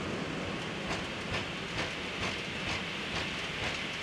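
Boeing 777 rolling out along the runway after touchdown, its nose gear thumping about twice a second over the runway centreline light fittings, over the steady rumble of the flight deck.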